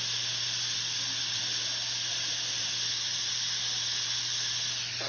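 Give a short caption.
Dental suction hissing steadily.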